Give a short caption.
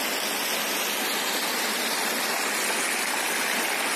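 Sea surf washing up on a sandy beach: a steady rushing of breaking waves.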